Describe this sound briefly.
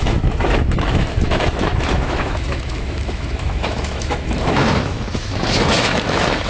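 Masses of fresh red chili peppers pouring out of a sack onto a heap, a dense rustling patter like heavy rain that swells and eases, with a steady low rumble underneath.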